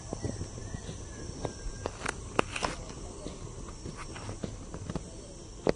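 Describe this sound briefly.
Footsteps on a forest trail, heard as irregular sharp clicks and snaps, over a steady high-pitched insect chorus.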